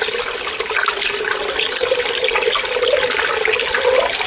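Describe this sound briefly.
Small forest stream trickling over stones: a steady babble dotted with many small irregular splashes.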